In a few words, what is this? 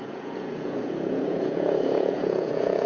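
road traffic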